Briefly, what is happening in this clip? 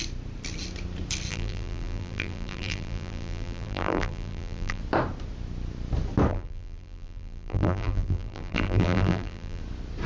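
A socket ratchet clicking in short strokes as it backs out the bolts on the crankcase cover of a Tecumseh LV195EA mower engine. Sharp metal clinks follow as the bolts are set down.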